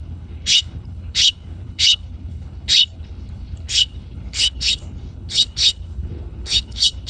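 A small songbird giving short, sharp chip calls, over a dozen at uneven intervals of roughly half a second, bunching closer together near the end.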